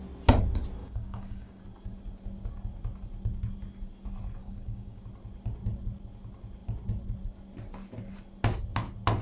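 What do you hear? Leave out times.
Hands working soft bread dough on a countertop: soft irregular pats and rubbing.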